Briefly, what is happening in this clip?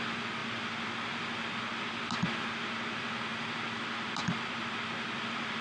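Computer mouse clicking.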